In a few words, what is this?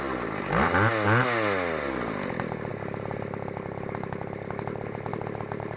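chainsaw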